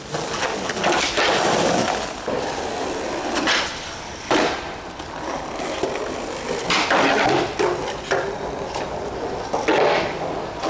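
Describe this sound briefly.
Skateboard wheels rolling on pavement, with a run of sharp wooden clacks and slaps as the board is popped and landed, about eight loud hits spread across the stretch.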